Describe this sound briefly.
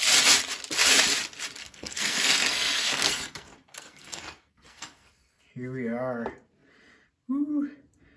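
Thin plastic wrapping crinkling and rustling in several bursts as a light bar is worked out of its bag.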